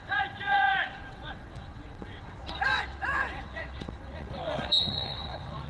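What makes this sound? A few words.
whistle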